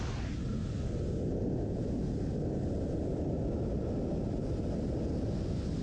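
Freefall wind blasting over a skydiving camera's microphone: a loud, steady low rumble.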